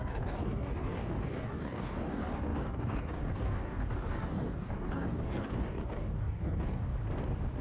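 Wind buffeting the microphone of a camera on a road bike riding at about 43 km/h: a loud, steady rumble with no let-up.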